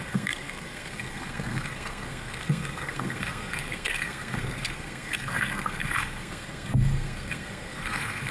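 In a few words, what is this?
kayak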